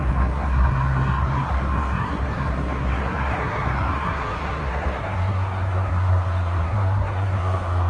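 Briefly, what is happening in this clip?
Outdoor ambience: a steady low rumble with a soft hiss, and a few faint bird chirps.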